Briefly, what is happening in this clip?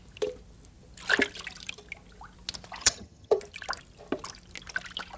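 Liquid in a darkroom developing tray dripping and splashing irregularly as a photographic print is handled with tongs, with about a dozen separate drips and small splashes, some with a short plink.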